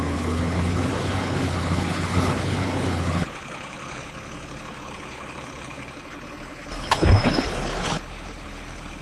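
Truck engine running with a low steady drone and a slowly rising pitch, cutting off abruptly about three seconds in. A quieter steady engine noise follows, with a loud brief burst about six and a half seconds in.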